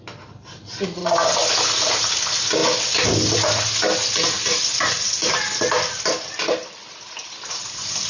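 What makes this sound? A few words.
frying onion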